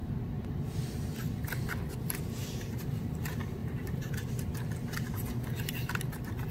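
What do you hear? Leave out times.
Fingers handling a cardboard 3D-puzzle steam locomotive: irregular light scratches and clicks as it is turned over in the hand, over a steady low hum.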